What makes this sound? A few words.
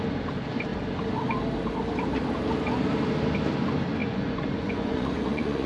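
truck engine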